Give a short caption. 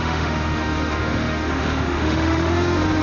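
ATV engines running as the quad bikes ride along a dirt trail, a steady drone with rumble.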